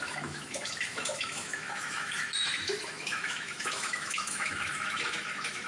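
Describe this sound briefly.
Sunnen CV-616 cylinder honing machine running with a steady motor hum and a dense grinding hiss as the hone strokes through a cylinder bore of a sleeved Subaru EJ25 block.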